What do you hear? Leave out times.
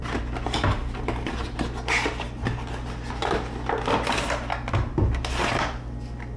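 A clear plastic packaging tray and its cardboard box being handled.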